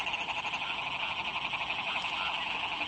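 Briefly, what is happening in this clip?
Chorus of small field frogs calling after heavy rain.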